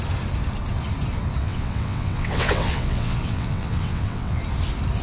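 A hooked trout splashes briefly at the surface about two and a half seconds in, over a steady low rumble.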